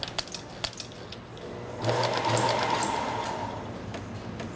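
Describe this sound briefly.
Wiring-harness taping machine with a rotating tape head, run by foot pedal.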